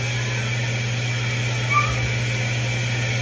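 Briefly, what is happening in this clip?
Steady low hum of kitchen running noise, like a range-hood fan or motor, with a couple of brief faint high chirps that sound like a small child's voice in the background.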